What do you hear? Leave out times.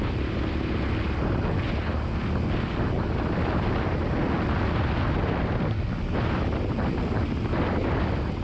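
Motorcycle engine running at road speed under heavy wind buffeting on the microphone.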